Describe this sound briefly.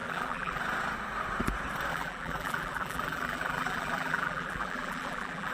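Go-kart engine running continuously as the kart laps, heard from on board, its level swelling and easing a little through the corners.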